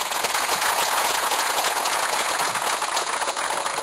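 A small crowd applauding, with dense, steady clapping that starts suddenly and eases off near the end.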